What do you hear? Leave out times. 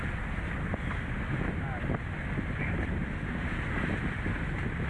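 Steady, heavy wind buffeting the microphone on a Hobie 16 catamaran sailing under way, over the rush of lake water past the hulls.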